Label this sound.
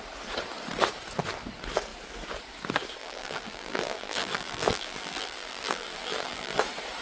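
footsteps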